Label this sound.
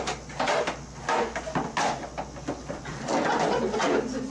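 cardboard box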